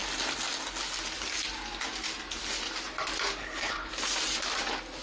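Clear plastic bag crinkling and rustling as hands cut it open and pull out the paper manuals inside, with irregular sharp crackles, loudest about three and a half seconds in.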